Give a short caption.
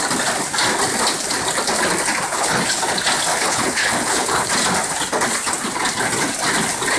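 Hail and rain pelting down, a dense, steady patter of small hard hits over a loud hiss, ticking on car bodywork and the ground.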